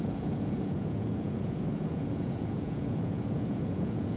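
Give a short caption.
Steady cabin noise inside a Boeing airliner on approach: engine drone and rushing airflow, with a few faint steady tones running through it.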